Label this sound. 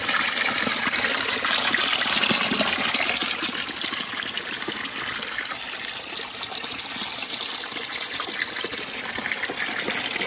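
spring water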